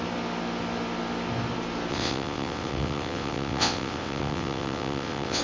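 Steady machine hum in a small room, with four sharp clicks and knocks and a couple of dull thuds as things are handled on a workbench; the loudest knock comes about three and a half seconds in.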